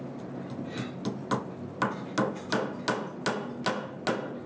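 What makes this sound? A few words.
hammer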